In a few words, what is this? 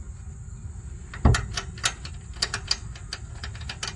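ratchet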